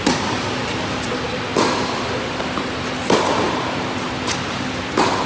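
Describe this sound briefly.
Tennis ball struck by rackets in a rally, starting with a serve.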